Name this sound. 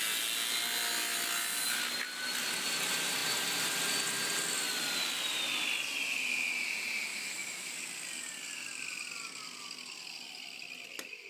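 table saw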